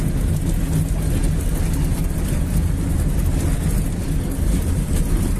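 Steady low rumble inside a car's cabin while driving on a dirt road: engine and tyre noise.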